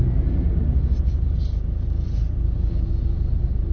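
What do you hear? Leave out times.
Truck engine idling, a steady low rumble heard inside the cab, with scattered faint clicks from chewing.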